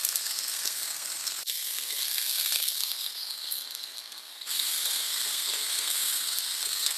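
Gyoza sizzling in oil on a tabletop electric griddle as they fry, a steady hiss that shifts abruptly in level about one and a half and four and a half seconds in.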